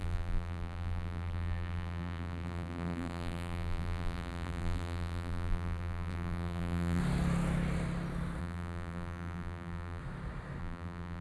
walking on the Road, Traffic Sound, Environmental sounds, Sound from various of shops and restaurants
Please turn up the volume
Binaural recordings, Zoom H4n+ Soundman OKM II
Hualien County, Taiwan, 24 February 2014